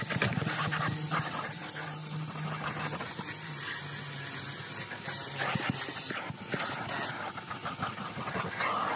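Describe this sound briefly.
Vacuum cleaner running with a rushing hiss of air and a faint steady motor whine, its hose nozzle sucking and scraping over dirty truck floor carpet.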